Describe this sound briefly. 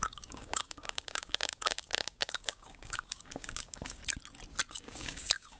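Chewing gum close to the microphone: quick, irregular wet smacks and clicks.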